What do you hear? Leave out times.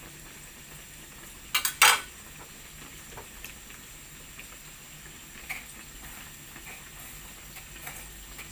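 Hot oil in a wok sizzling steadily around a breaded ice-cream ball as it deep-fries, with scattered small pops and crackles.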